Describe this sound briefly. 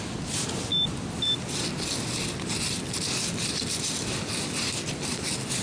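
Wind buffeting the microphone throughout.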